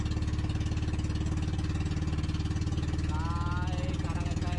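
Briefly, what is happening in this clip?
Engine of a motorized outrigger boat (bangka) running steadily under way, a fast, even putter.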